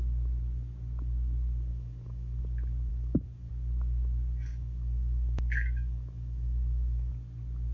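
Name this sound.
underwater rumble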